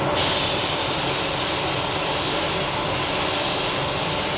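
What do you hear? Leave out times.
SATAjet 4000 paint spray gun hissing steadily with compressed air as it sprays paint onto a car body, over a steady hum.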